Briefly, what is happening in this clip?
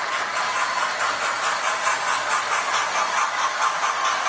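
Model railway locomotives running round the track.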